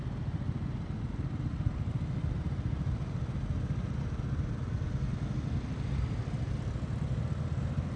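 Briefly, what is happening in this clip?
Steady low rumble of motor vehicle noise, even throughout with no distinct engine note.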